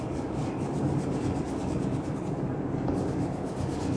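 Green wax crayon rubbed back and forth on drawing paper as a circle is shaded in: a steady, soft scratching.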